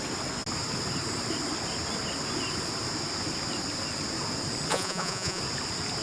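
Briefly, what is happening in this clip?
Insects droning steadily at a high pitch over the low, even rush of a river.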